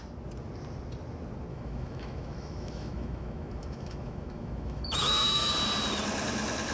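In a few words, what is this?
table saw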